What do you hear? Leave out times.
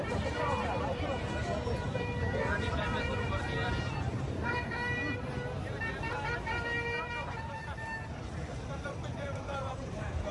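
Busy city street at night: a constant traffic rumble with passers-by talking.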